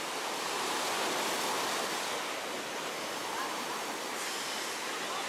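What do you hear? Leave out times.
Small waves breaking at the shoreline and foam washing up the sand: a steady rush of surf that swells slightly as each wave comes in.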